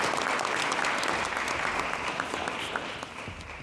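Audience applauding, the clapping tapering off over the last second and a half.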